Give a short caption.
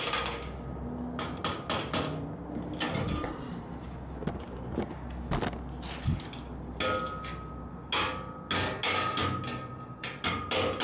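White rubber mallet knocking a steel shelf beam into the slotted upright of a boltless metal shelving unit: repeated, irregular blows, several of them leaving a short metallic ring.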